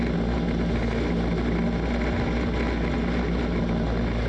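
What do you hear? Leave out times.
Dirt-track race car's engine idling steadily, heard loud from inside the cockpit, with no revving.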